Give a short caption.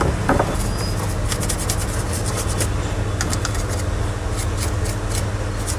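A steady low hum with a faint steady tone above it, running throughout. Scattered light clicks and short scrapes from hand tools working on a TV circuit board sit on top.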